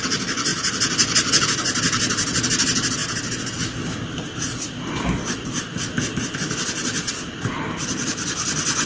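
Graphite drawing pencil cross-hatching on paper: faint, quick, rhythmic scratching strokes that ease off around the middle and pick up again near the end.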